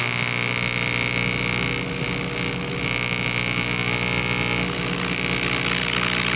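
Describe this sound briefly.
Miller Econotig TIG welder's AC high-frequency arc on aluminum.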